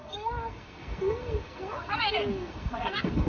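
A dog barking and yelping in short, high, excited bursts, the loudest near two and a half seconds in, with a person's drawn-out calls in between.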